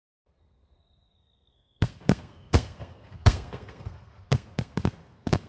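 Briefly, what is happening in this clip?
Fireworks display.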